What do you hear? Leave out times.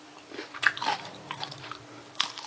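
Biting and chewing crispy deep-fried food: irregular crisp crunches, a few louder ones among softer crackles.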